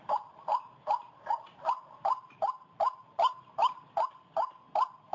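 White-breasted waterhen (Amaurornis phoenicurus) calling its 'ruak ruak' call over and over: loud, short, harsh notes in an even rhythm of about two and a half to three a second.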